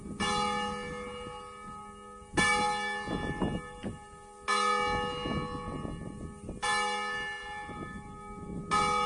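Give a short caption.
Bells of a five-bell church tower tuned in E-flat, swung by hand.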